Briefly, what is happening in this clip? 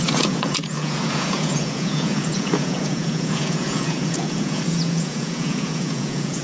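Electric trolling motor humming low and steady for most of the time, with a few clicks from a baitcasting reel.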